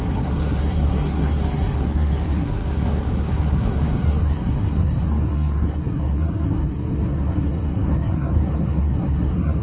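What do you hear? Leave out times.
Steady low rumble of road and engine noise heard inside a moving car's cabin on a snowy road.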